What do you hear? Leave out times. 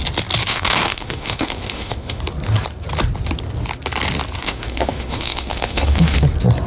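Plastic bubble wrap crinkling and rustling as a hand works it loose to unwrap a bottle, in irregular crackles that come and go.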